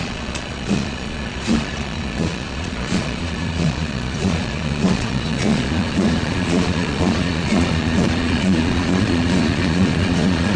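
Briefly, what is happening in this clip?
Two-cylinder steam locomotive 01 202 pulling its passenger train away, a rhythm of sharp beats and wheel clacks over a steady hiss and rumble.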